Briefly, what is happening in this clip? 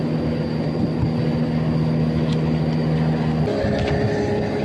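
Small boat engine running steadily.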